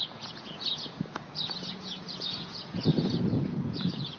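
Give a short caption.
Many small birds chirping rapidly and without a break.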